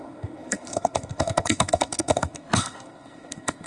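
Typing on a computer keyboard: a quick run of keystrokes lasting about two seconds, then a single click or two near the end.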